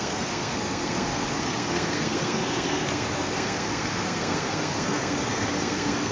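Steady rushing of river water pouring out under the open sluice gates of a barrage and churning white below them.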